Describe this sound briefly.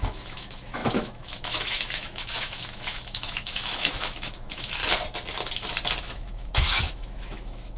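A foil trading-card pack wrapper being torn open and peeled away, crinkling and crackling in repeated bursts, with small clicks and taps of the cards being handled.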